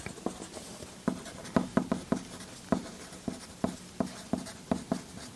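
Yellow wooden pencil writing on a sheet of paper on a wooden table: quiet, short scratches and taps of the lead as each letter is formed, several a second.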